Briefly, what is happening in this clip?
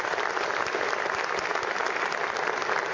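Audience applauding.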